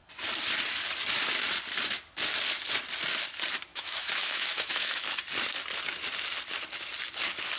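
Aluminium foil crinkling and crackling as it is scrunched and pulled tight by hand around a food parcel, starting about half a second in and going on in quick irregular crackles.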